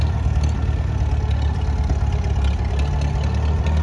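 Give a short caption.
1955 Farmall 300 tractor's four-cylinder engine running steadily while the tractor is driven past, the sound sweeping and swirling as it passes closest.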